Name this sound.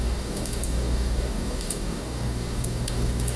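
computer mouse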